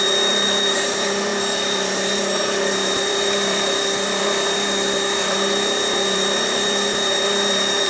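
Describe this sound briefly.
A woodshop machine motor running steadily, a constant hum with a high whine and no cutting load.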